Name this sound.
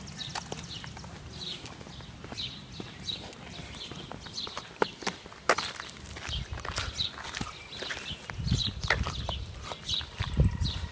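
footsteps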